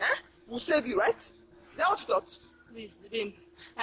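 Steady high-pitched drone of crickets, with a faint steady hum beneath it. Short bursts of voice break in three or four times.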